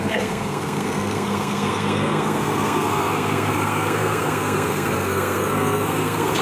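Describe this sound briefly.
Caterpillar hydraulic excavator's diesel engine running steadily while the machine digs.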